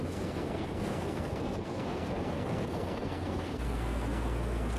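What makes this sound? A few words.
wind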